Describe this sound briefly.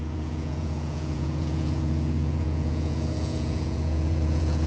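Long Island Rail Road diesel-hauled train with bilevel coaches approaching.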